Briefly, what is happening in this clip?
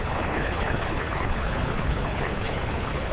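Steady wind buffeting the microphone over the rushing wash of surf.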